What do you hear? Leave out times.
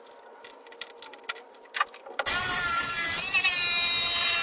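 Light clicks and scrapes of hand tools working at a barrel's metal hoop band.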